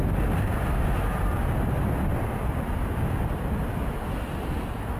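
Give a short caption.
Wind rushing over the microphone of a cyclist's camera, mixed with the rumble of road traffic, fading gradually as the bike slows behind the queue.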